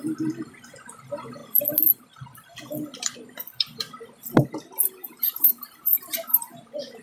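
Gulping and swallowing of mango drink from small plastic bottles, with the thin plastic bottles crackling and clicking as they are squeezed and handled. One sharp knock comes just before four and a half seconds in, the loudest sound.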